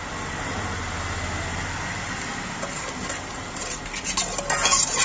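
Oil and gravy heating in a pot on a gas stove with a steady low hiss, then several metal clinks and scrapes of a utensil against cookware in the last second or so.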